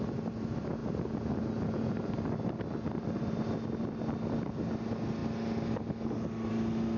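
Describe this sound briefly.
Motorized outrigger boat's engine running steadily at cruising speed, one unchanging pitch, with water rushing along the hull and outrigger.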